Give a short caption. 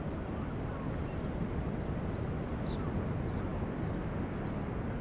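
Steady low outdoor rumble, with a few faint high chirps over it.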